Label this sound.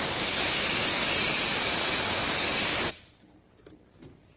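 spray gun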